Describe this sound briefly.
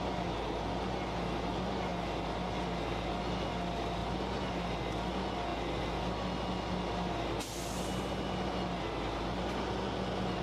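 Heavy tow truck's diesel engine running steadily.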